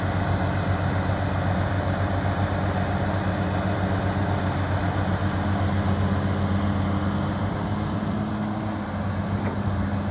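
Hitachi EX400LC-3 excavator's Isuzu diesel engine running steadily under working load as the boom and bucket dig. Its note changes about eight and a half seconds in.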